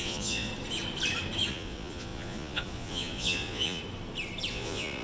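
Cockatiels chirping in short, repeated calls, several falling in pitch, with a couple of sharp clicks mixed in.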